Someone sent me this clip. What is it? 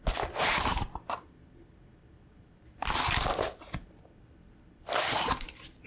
Taurus G2c Uncut Foley
Full uncut foley of my 9mm Taurus G2c. Multi-Purpose. Recorded indoors using a Blue-Yeti microphone. Cleaned in Audacity.
holster, 9mm, zip, reload, weapon, game, military, gun, pick-up, unzip, Taurus, click, slide, velcro, glock, shooter, war, equipment, belt, handgun, fabric, inspect, backpack, foley, inventory, pistol, police, firearm